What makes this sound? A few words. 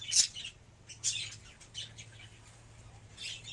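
budgerigar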